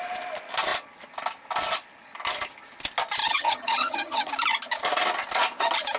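Front bulkhead of a Samsung electric dryer being worked loose and lifted off the cabinet, giving scattered clicks and knocks. From about three seconds in there are wavering squeaks as parts rub.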